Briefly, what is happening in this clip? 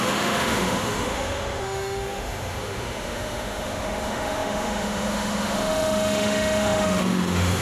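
Thunder Tiger Mini Titan electric RC helicopter in flight: a steady whine of motor and rotor blades whose pitch swings up and down as it makes close passes.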